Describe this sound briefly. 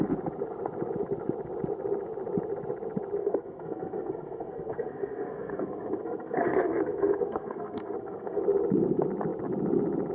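Muffled underwater sound from a submerged camera.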